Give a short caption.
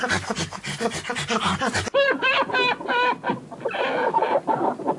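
A flock of domestic chickens.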